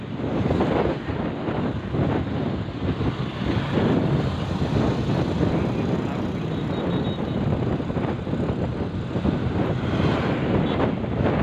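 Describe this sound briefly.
Motorcycle being ridden at speed: heavy wind buffeting on the microphone over the bike's engine and road noise, loud and gusty.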